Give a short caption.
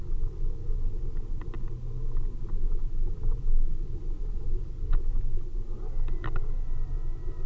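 Steady low rumble of wind and road noise on a camera held out on a pole from a moving bicycle, with scattered small knocks.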